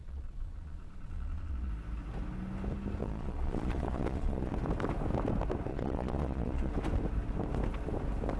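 A 1987 Toyota pickup's engine pulling up through second gear, its pitch rising. About three and a half seconds in, a fast, continuous clattering sets in over it. The driver calls it a pretty interesting noise and wonders whether it comes from a hub.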